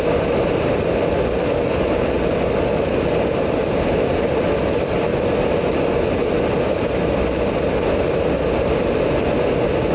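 Steady drone of engine and slipstream noise inside a KC-135 tanker's boom operator pod, holding an even level throughout.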